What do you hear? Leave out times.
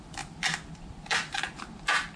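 Irregular sharp clicks and taps from handling a small plastic eyeshadow compact, glitter and little containers over glass baking dishes.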